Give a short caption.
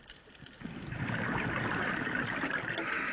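Scuba diver's regulator heard underwater.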